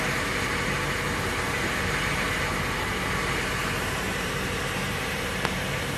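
Petrol flowing from a pump nozzle into the fuel tank of a classic Ford F-250 pickup: a steady rushing hiss, with a faint click near the end.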